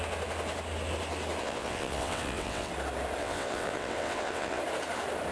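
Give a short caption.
Long Island Rail Road passenger train of stainless-steel coaches passing close by, its wheels running on the rails in a steady rush with a low hum underneath.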